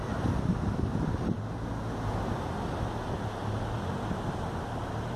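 Wind buffeting the phone's microphone, with ocean surf washing underneath.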